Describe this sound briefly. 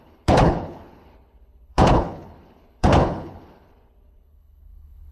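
M4 carbine (5.56 mm) firing six single shots at uneven intervals, each crack trailing off in the echo of an indoor range.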